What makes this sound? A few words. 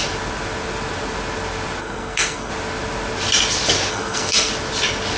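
camera monitor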